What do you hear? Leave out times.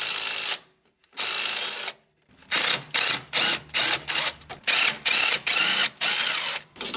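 Cordless power ratchet running in bursts as it backs out the power steering pump bolts.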